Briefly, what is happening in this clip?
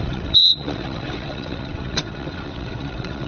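Sailing race start horn sounding a countdown over steady wind and water noise.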